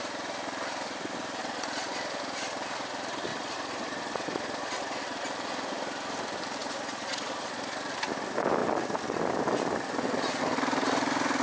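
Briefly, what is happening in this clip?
Motorcycle engine running while the bike is ridden over a bumpy dirt trail, with scattered knocks and rattles.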